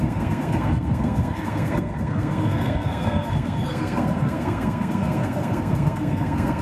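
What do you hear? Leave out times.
Steady low rumble of background noise with a faint steady tone through it, like a running motor or distant traffic; it does not rise or fall.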